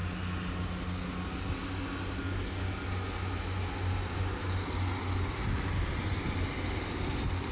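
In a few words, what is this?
diesel train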